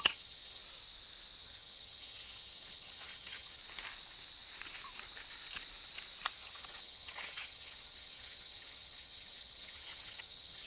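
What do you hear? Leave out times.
A steady, high-pitched insect drone.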